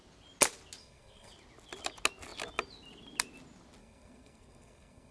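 Hämmerli 850 AirMagnum CO2 bolt-action air rifle firing one sharp shot about half a second in. A quick run of smaller clicks follows about a second later, with one more click shortly after, as the bolt is worked to chamber the next pellet.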